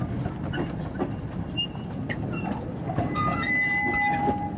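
600 mm narrow-gauge goods wagons rolling past on the rails with a steady rattling clatter of wheels and couplings. From about three seconds in, a high squeal of wheels on the rails rides over it for a second and a half.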